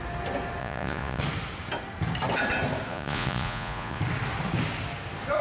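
Thumps and knocks from a seated leg curl machine as it is adjusted and the first reps begin, over steady background noise.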